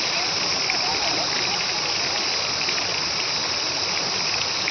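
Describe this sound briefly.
Steady, high-pitched chirring of an insect chorus that does not let up.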